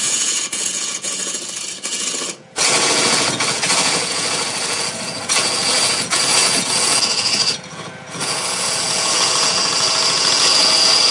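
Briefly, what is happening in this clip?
Turning tool cutting a large redwood piece spinning on a wood lathe: a dense scraping hiss of wood being shaved, broken by many short gaps and abrupt changes.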